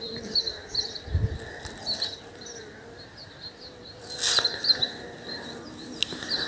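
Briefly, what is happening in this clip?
Small birds chirping faintly and repeatedly.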